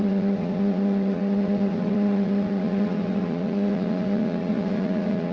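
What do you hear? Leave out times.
Car engine held at steady high revs: one loud, unchanging note with overtones that does not rise or fall.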